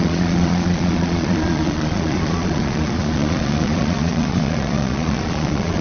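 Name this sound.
car engine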